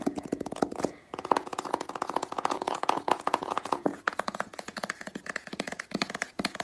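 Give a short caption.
Fast hand sounds close to the microphone: fingernails quickly tapping and scratching a hard white surface, a dense run of clicks and rustles with short pauses.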